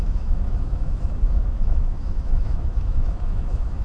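Wind rumbling and buffeting on the microphone of a moving bicycle: a steady low roar with uneven gusts.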